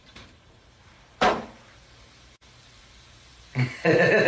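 A single sharp knock about one and a half seconds in, a plastic vinegar bottle set down on a metal tabletop. Near the end a voice breaks into a loud, wavering, sung-out cry.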